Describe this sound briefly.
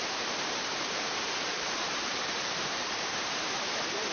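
Steady rushing and splashing of spring water pouring from a rock face in several small falls.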